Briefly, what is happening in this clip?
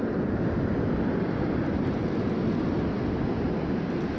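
Wind rumbling on the microphone over surf breaking on a sandy beach.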